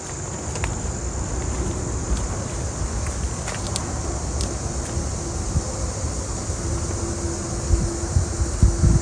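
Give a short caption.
A steady, high-pitched drone of insects, with faint low rumbling beneath.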